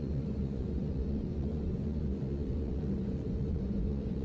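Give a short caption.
Steady jet engine rumble heard inside the cabin of a Jetstar Airbus A320-family airliner on the ground, with a faint steady hum over it.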